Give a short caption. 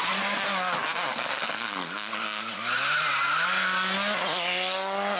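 R5 rally cars' turbocharged four-cylinder engines at full attack, revving up and down through corners.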